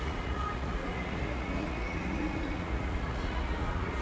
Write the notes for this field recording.
Vormittägliche Ruhe am Meeting-Point in der Gartenstrasse / Seniorenstift